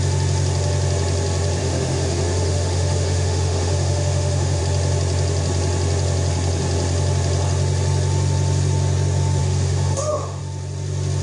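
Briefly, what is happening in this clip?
Mitsubishi Lancer Evolution IX MR's turbocharged 4G63 four-cylinder, fitted with Kelford 272 camshafts, idling just after its first start on the new cams.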